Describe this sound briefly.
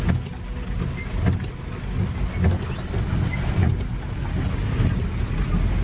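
A van driving on wet streets, heard from inside the cabin: a steady low engine and road rumble with irregular low thumps, and light scattered ticks of rain on the windshield.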